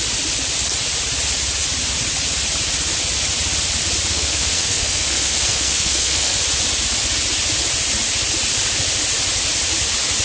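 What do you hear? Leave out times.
Steady hiss of running water from a small stream, even throughout, with a faint low rumble underneath.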